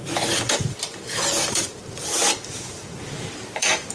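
Pencil scratching along a straight edge across pine strips, scribing a line in three or four short strokes, then a single sharp knock near the end.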